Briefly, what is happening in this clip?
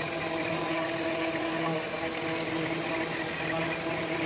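Small desktop CNC router's spindle motor running at a steady pitch, with a steady hum and whine, while a fine engraving bit carves a 3D relief into a wooden board.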